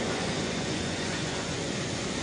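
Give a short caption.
A steady, even mechanical roar of machinery, with no rhythm or change in pitch.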